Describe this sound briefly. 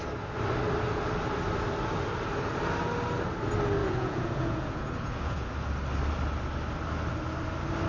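Bus engine running and road noise heard from inside the cabin.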